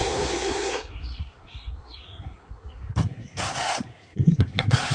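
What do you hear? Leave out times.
Cordless power drill run in several short bursts, driving screws into wooden lumber, with sharp knocks and clicks of wood being handled between runs.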